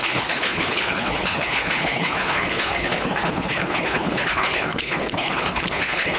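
Chain lift of a water ride hauling a boat up its steel lift hill: a steady, rapid clatter of knocks, with a few sharper clicks about four and a half seconds in.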